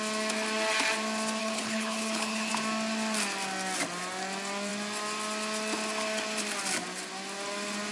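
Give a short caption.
Centrifugal juicer motor running with a steady high whine.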